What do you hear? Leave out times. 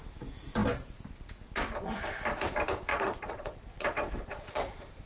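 Scattered metal clicks, clunks and short scrapes of a tool holder being set and locked in a lathe's quick-change tool post.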